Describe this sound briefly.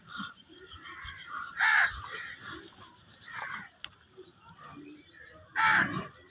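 Crows cawing.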